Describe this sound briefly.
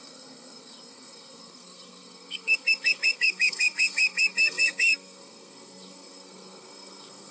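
Osprey alarm calls.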